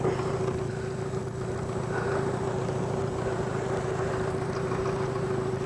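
Small boat's outboard motor running steadily at low speed, a constant even hum.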